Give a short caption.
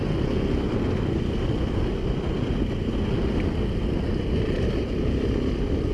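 KTM 500 EXC enduro motorcycle's single-cylinder four-stroke engine running at a steady cruising speed, with a dense low rumble from riding over the gravel track.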